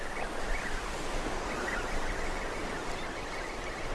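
A spinning reel being cranked steadily as a hooked fish is reeled in from the surf. Wind buffets the microphone over the wash of waves.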